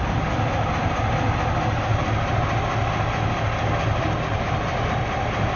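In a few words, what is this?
diesel locomotive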